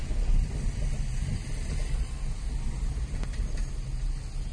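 Low, steady rumble of a car's engine and road noise heard from inside the cabin in slow-moving traffic.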